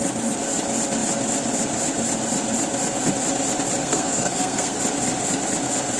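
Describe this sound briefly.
Printing press machinery running steadily, a continuous mechanical sound with a fast, even rhythm.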